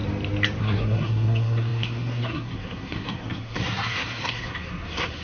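Close-miked eating sounds: wet chewing and small mouth clicks and smacks from people eating chicken and noodles, scattered and irregular, over a low steady hum.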